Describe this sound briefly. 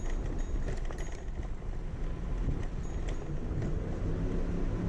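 Ride noise from a bicycle-mounted camera on cobblestones: wind rushing over the microphone and the bike rattling over the stones.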